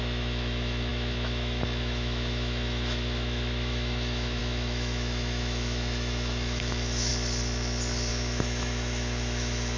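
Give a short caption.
Steady electric hum of aquarium equipment such as an air pump, with many even overtones, broken by a few faint clicks.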